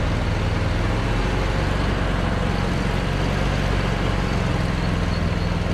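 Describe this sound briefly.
Engine of an Argo Aurora 8x8 950 Huntmaster amphibious ATV on half tracks running steadily under way, its pitch wavering slightly.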